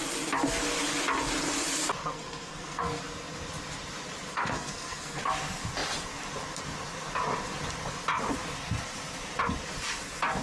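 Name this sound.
frying food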